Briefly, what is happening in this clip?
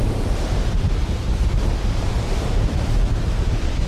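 Strong sea wind buffeting the microphone with a deep rumble, over surf breaking on the beach.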